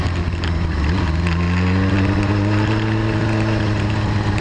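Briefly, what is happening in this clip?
Sport motorcycle engine running at low speed, heard close to its exhaust as the bike rolls along.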